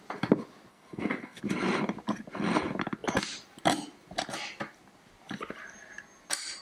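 Irregular clicks, knocks and rustling as a small padlock is worked and unhooked from the metal hasp of a wooden chest, with a furry puppet hand brushing against the lock and the wood.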